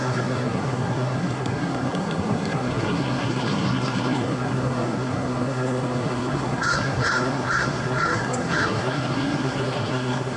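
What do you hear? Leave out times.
A crow cawing.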